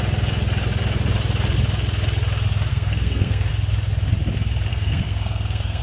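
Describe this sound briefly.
Tractor diesel engine running steadily, driving a PTO-mounted HTP sprayer pump, with a low, even hum that slowly grows fainter.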